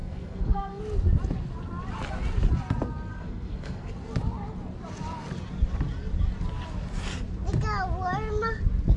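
Background voices of people talking, some of them high-pitched like children's, over a steady low rumble.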